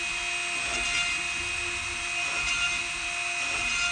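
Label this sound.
CNC router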